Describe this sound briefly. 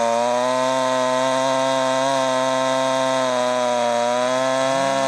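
Stihl 028 two-stroke chainsaw with a 28-inch bar running under load, its chain cutting steadily through a large log. The engine pitch sags briefly and recovers a few times as the cut loads it.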